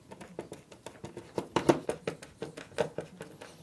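Hand screwdriver driving a metal cam dowel into a chipboard panel: a run of small, irregular clicks and ticks from the tool and the turning dowel, a little louder a few times.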